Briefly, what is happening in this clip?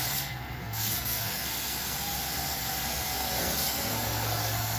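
Gravity-feed compressed-air paint spray gun hissing as it sprays.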